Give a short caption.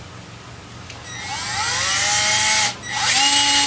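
Cordless drill driving a screw into a tree trunk, run in bursts.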